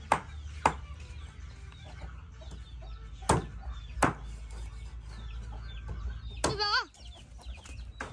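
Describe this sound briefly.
Chickens clucking and chirping in the background.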